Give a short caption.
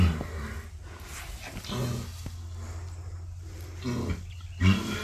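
A foaling mare groaning as she strains to push her foal out: several short, low groans.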